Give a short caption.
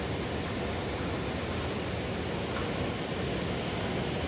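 A long escalator running, heard while riding it: a steady low rumble from its moving steps and drive.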